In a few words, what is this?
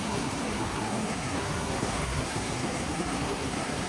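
waterfall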